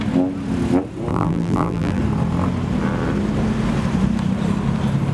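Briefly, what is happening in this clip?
Modified Japanese cars driving past close by one after another, their engines revving in repeated rises and falls of pitch as each goes by.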